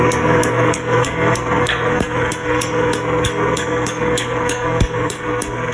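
A hammer driving a steel wedge anchor bolt down into a drilled hole in a concrete floor, through a rack upright's base plate. It makes rapid, even metal-on-metal strikes, about three a second.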